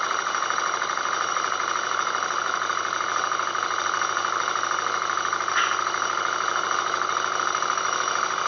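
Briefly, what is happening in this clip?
Small Aibecy glass-cylinder hot-air Stirling engine running fast and steady, its flywheel and crank spinning at full speed on the heat of an alcohol-lamp flame.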